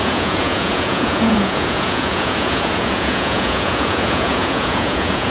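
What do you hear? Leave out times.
Steady rush of river water running over rocks and boulders.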